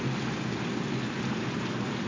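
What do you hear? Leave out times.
Oil sizzling in a frying pan over a steady hum from the kitchen range hood fan.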